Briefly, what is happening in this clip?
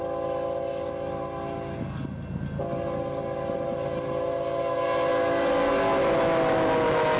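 BNSF diesel freight locomotive's multi-chime air horn sounding for a grade crossing.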